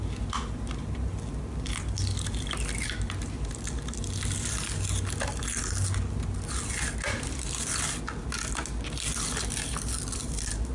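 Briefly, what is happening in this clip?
Dried masking fluid being rubbed up and peeled off watercolour paper by fingertips: soft, irregular tearing and crinkling rasps with occasional small sharp clicks.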